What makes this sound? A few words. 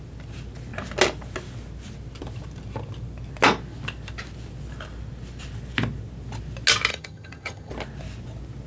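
card pack wrapper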